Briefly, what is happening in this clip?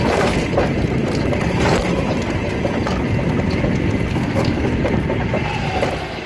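Battery-electric BT reach truck driving: the drive motor's whine rises as it speeds up and falls again as it slows, over a steady rumble of the wheels on the floor, with a few sharp knocks.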